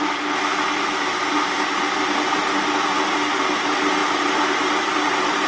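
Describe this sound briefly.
Breville rapid-boil glass electric kettle of just under 3000 watts heating water toward the boil: a steady rushing hiss that slowly grows louder.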